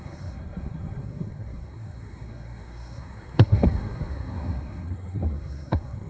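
Fireworks bursting: a loud double bang about three seconds in and two lighter bangs near the end, over a steady low rumble.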